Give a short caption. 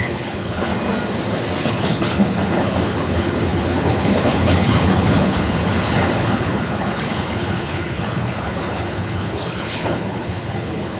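Double-stack intermodal freight train of container well cars rolling past alongside, heard from inside a city bus: a steady rumble of wheels on the rails, with a few brief high squeals.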